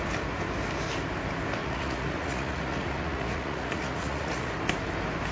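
A silicone spatula stirring glittery glue slime in a plastic tub, making small irregular clicks over a steady low hum.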